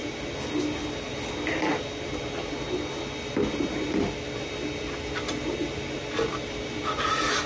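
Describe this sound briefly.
Clear plastic packaging being handled and opened, with small hardware parts set down on a table.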